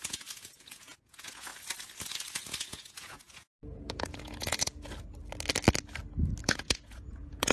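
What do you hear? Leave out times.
Hands stretching and squeezing slime.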